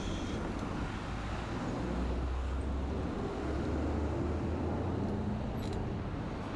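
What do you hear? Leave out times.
Steady road traffic noise with a strong low rumble, heard from a bicycle riding along a city road.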